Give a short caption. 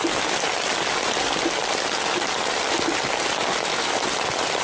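Steady rain falling, an even hiss with scattered small drop ticks.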